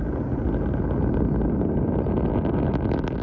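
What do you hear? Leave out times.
The roar of a SpaceX Falcon 9's nine Merlin first-stage engines reaching a listener about four miles from the pad.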